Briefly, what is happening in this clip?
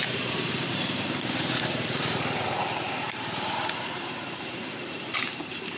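Dry leaf litter crackling now and then under macaques' feet.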